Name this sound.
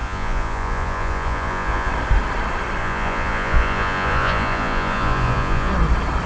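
car horn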